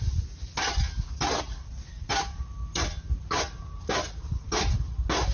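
A series of sharp knocks, about one every half second, over a faint low rumble.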